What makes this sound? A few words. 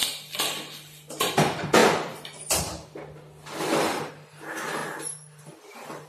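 floor cleaning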